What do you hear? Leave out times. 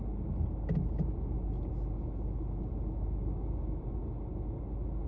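A car driving in city traffic.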